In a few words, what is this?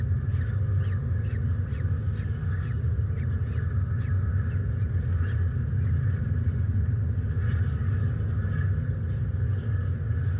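falcon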